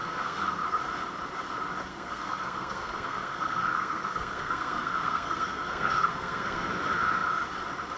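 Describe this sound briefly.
Windsurf board sailing.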